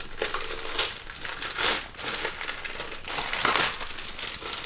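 Clear plastic parts bag crinkling and rustling as it is handled and pulled at, in irregular bursts, loudest about two seconds in and again near four seconds.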